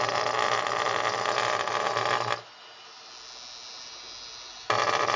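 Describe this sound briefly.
Broken cooling fan on a Creality Ender 3D printer's hotend, running with its blades sheared off, giving a loud, steady buzzing noise that is not normal for the fan.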